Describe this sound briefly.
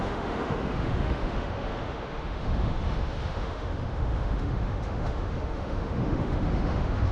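Strong wind buffeting the microphone in a steady low rumble, over the wash of breaking surf.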